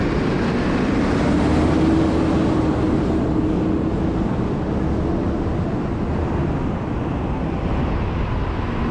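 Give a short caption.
Steady road and engine noise of a car driving on city streets.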